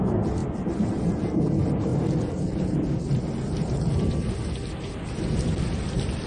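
Heavy rainstorm: rain pouring down with a deep continuous rumble, loudest a second or two in.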